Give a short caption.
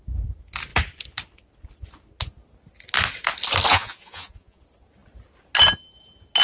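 Axe chopping into a fallen log.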